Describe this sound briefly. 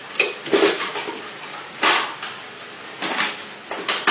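Metal and plastic clanking and knocking as macaws handle a metal can and a small lidded bin: a string of irregular sharp clanks.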